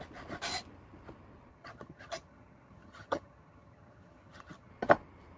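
Chef's knife slicing through blanched squid and knocking on a wooden cutting board: a handful of scattered taps and light scrapes, the loudest about five seconds in.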